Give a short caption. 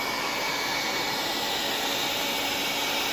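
Black & Decker electric heat gun running steadily, its fan blowing hot air onto car window glass to soften the laminate. The level swells and eases slightly a few times.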